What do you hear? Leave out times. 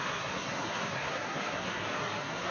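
Steady, unbroken rumble and hiss of fire apparatus running at a working fire: diesel engines and pumps supplying water to the aerial ladder's stream.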